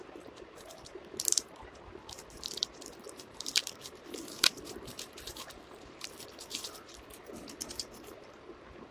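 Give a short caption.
Scattered soft crunches and crackles with a few sharper snaps from hands handling and breaking a crumbly white chalk-like block.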